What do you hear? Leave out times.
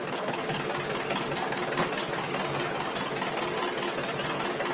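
1913 New Huber steam traction engine running steadily, its steam engine chuffing with a mechanical clatter.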